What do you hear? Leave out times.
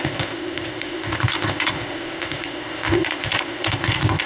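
Computer keyboard typing in quick bursts, with single key taps in the pauses between them, over a steady low hum.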